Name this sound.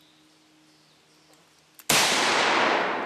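rifle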